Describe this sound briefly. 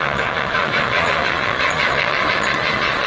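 Flying Scotsman, a three-cylinder LNER A3 steam locomotive, working a train.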